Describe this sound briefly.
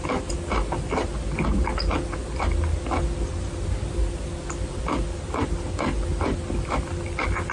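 A person biting into and chewing a pod of okra.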